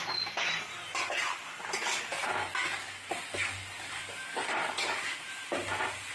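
Metal spatula scraping and knocking against a metal pan in irregular strokes, stirring thick coconut-jaggery halwa as it cooks down and thickens. A few strokes stand out louder than the rest.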